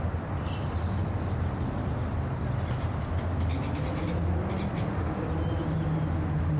Rue Léon Jouhaux, Toulouse, France - Jolimont 01
ambience Parc
Captation ZOOM h4n
France métropolitaine, France, 10 April 2022